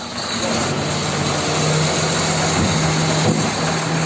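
An engine running with a steady low hum over a hiss; the hum sets in about a second in.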